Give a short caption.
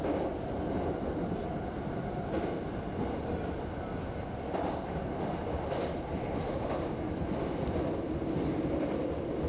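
Toyo Rapid 2000 series electric train running at speed, heard from inside the lead car: steady rolling noise and motor hum, with the wheels clicking over rail joints.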